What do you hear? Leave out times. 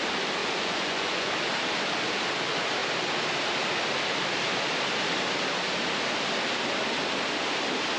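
Fast-flowing river rushing through a narrow gorge: a loud, steady hiss of running water.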